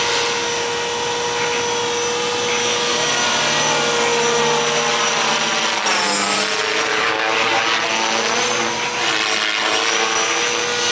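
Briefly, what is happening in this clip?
Align T-Rex 450 Sport electric RC helicopter flying: a continuous high whine from its motor and rotor, bending up and down in pitch and swelling and fading as it manoeuvres and passes by.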